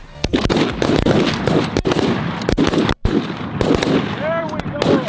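A rapid, ragged volley of shotgun blasts from several goose hunters firing at a passing flock. Geese honk between the last shots.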